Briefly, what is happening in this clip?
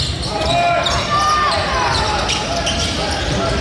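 Live basketball in a gym: a ball bouncing on the hardwood floor, sneakers squeaking and players' and onlookers' voices echoing in the hall.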